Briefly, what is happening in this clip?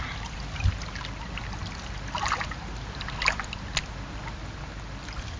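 River water lapping and trickling as a person bathes chest-deep.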